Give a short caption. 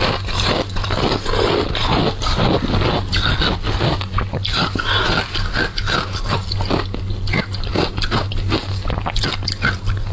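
A block of pressed shaved ice being bitten and chewed, with a dense run of crisp, irregular crunches as the ice is broken off and ground between the teeth.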